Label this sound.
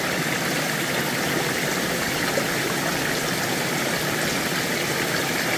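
creek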